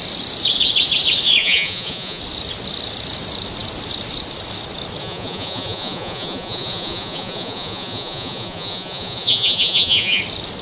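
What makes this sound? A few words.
cricket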